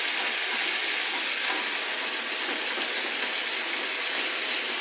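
Hamburger patties sizzling steadily in a nonstick frying pan, with a plastic spatula scraping and pressing at the meat.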